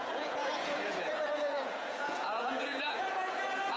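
Only speech: a man talking over the overlapping chatter of a crowded indoor market hall.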